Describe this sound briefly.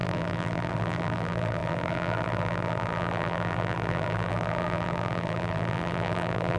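EMD SD70ACC and SD70ACe diesel-electric locomotives pulling hard up the grade.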